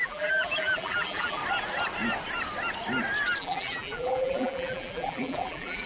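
Many birds calling at once: a busy chorus of overlapping chirps and whistles, with a short low hoot repeating every second or so in the second half.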